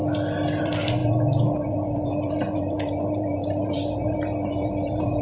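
Wet squelching and crackling of a hand kneading chicken pieces in a thick spice marinade in a steel bowl, in short irregular squishes over a steady hum.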